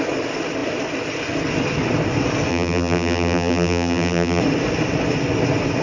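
MSR XGK EX multi-fuel stove burner running with its BernieDawg silencer cap fitted, a steady rushing burn as the pressurized fuel vaporizes and the flame settles to blue while the stove warms up after priming. Rain is falling in the background.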